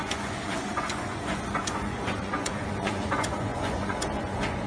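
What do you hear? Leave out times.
QH 9905 cardboard box- and tray-forming machine running in production: a steady motor hum under a regular, rapid clacking of its forming mechanism.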